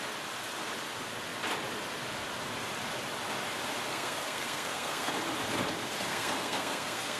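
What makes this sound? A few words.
rain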